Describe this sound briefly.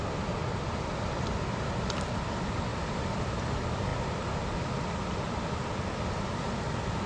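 Fast, turbulent river water rushing steadily.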